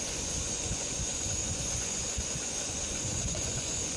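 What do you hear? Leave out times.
Steady hiss of a camping gas stove burner running under a cooking pot.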